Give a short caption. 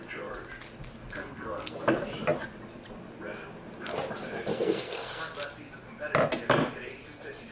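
Trading cards being handled and flipped through by hand, with scattered light clicks and faint low voices.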